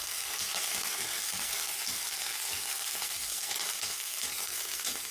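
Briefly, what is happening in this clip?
Ginger, garlic, green chillies and curry leaves sizzling in hot oil in a kadai, stirred with a metal slotted spatula that scrapes and clicks against the pan.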